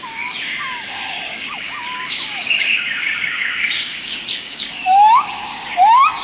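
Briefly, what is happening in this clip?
A chorus of birds calling.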